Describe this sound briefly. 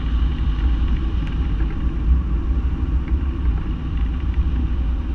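Steady wind rush of airflow over a hang glider in flight, buffeting the wing-mounted camera's microphone as a constant low rumble.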